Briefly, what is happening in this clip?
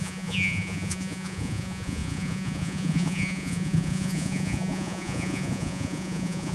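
A motor vehicle engine running steadily nearby, a low even hum.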